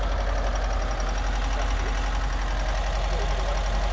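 Volkswagen T25 van's water-cooled petrol flat-four engine idling steadily, heard up close at the open engine hatch: a constant low hum with a rapid, even firing pulse.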